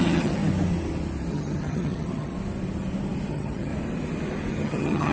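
Road traffic passing close by. A small pickup truck's engine is loudest at the start and fades as it drives away, and another motor vehicle's engine grows louder near the end as it approaches.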